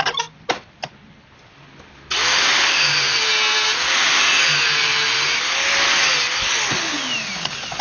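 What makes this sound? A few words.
angle grinder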